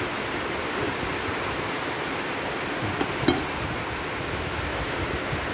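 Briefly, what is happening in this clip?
Steady rushing hiss in the background.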